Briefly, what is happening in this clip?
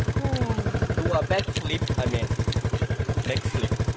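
A motorbike engine running steadily, with voices at times.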